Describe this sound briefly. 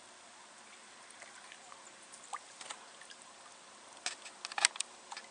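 Water dripping and small splashes around a kayak paddled slowly through still water, with scattered sharp clicks and knocks.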